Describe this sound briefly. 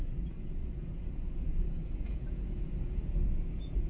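Airbus A321 cabin noise while taxiing: a steady low rumble.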